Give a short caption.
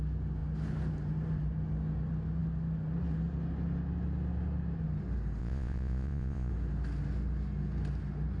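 Inside a moving articulated city bus: steady engine drone and road noise, the engine's low hum shifting in pitch a few times as it changes speed, with a few brief clicks and rattles.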